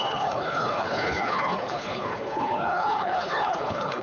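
Several men's voices shouting and calling over one another, short rising-and-falling shouts that grow busier in the second half, over a steady outdoor crowd noise at a football match.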